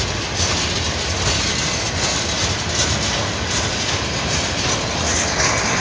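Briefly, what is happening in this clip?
Freight cars of a CSX manifest train rolling past close by.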